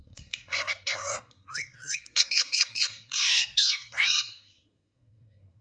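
A parakeet gives a rapid run of loud, short squawking calls that swoop up and down in pitch, with one harsher, longer squawk in the middle. The calls stop about a second before the end, leaving a low steady hum.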